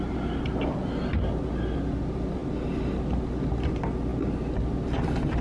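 Small plastic clicks and handling noises as a two-pin wire connector is pushed onto the circuit board of a dishwasher soap dispenser. The sharpest clicks come as a quick pair near the end.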